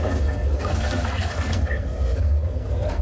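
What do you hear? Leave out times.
XD1300 double-shaft shredder running under load, its counter-rotating cutter shafts tearing through shoes. Irregular crunching and cracking rides over a steady low drone from the drive.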